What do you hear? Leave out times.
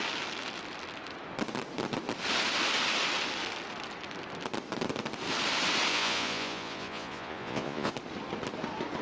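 Fireworks going off from a skyscraper.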